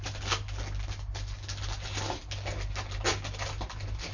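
Silver foil trading-card pack being torn open and handled by gloved hands: a run of irregular crinkles and crackles, over a low steady hum.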